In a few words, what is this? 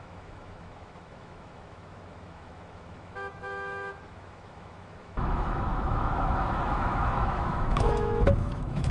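car horn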